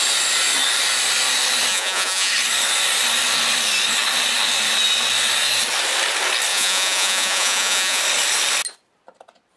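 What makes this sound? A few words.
angle grinder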